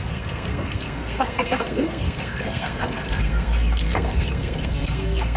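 Chickens clucking now and then over a steady low rumble, with scattered sharp clicks.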